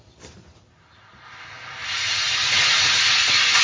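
Steady hiss of a gas cutting/heating torch burning, fading in about one and a half seconds in after near silence and then holding even.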